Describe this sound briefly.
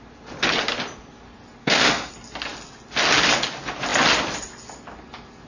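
Paper bag crinkling and rustling in four noisy bursts as a cat pounces on it and pushes inside.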